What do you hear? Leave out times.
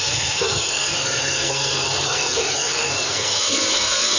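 Gravity-feed compressed-air spray gun hissing as it sprays paint onto a tractor front axle and wheel hub.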